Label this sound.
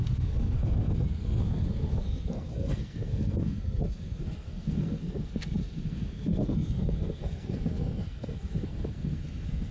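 wind noise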